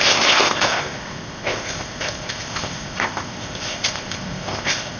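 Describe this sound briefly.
Ferrets scrabbling in and over a nylon-fabric cat play tent.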